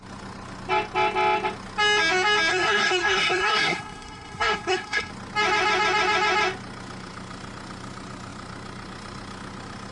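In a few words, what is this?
truck horn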